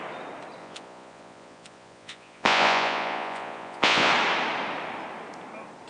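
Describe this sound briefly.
Rifle shots from several shooters on a firing line.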